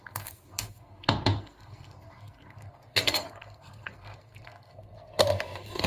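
A wooden spoon knocking against a stainless-steel cooking pot of tomato and squash, with the pot clanking: about six sharp knocks spread over the few seconds, the loudest about a second in. A faint steady low hum runs underneath.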